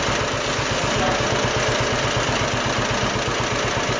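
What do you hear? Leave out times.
1949 John Deere BW's two-cylinder engine running steadily with an even popping beat while working the front loader.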